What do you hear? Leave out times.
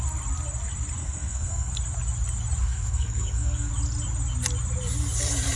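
Close-up eating sounds: boiled chicken torn apart by hand and chewed.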